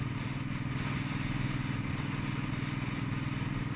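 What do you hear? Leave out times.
Cruiser motorcycle engine running steadily under way.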